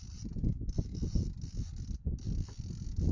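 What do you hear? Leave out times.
Fishing reel being wound in against the pull of a hooked tope, its gears giving a rapid, steady clicking.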